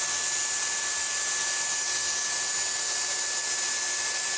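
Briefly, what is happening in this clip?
Power grinder running steadily with a high grinding hiss as it sharpens the edge of a steel garden hoe.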